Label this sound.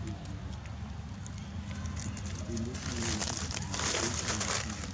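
leaves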